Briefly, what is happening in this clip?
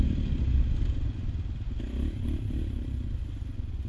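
AJP PR7 Adventure's single-cylinder engine running under way off-road, its pitch rising and falling with the throttle.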